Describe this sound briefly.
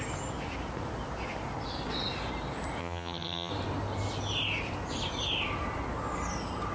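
Outdoor ambience.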